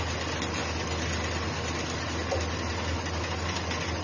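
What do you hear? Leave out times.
A steady low hum with a faint high whine above it, and a few faint clicks of the spatula against the pan.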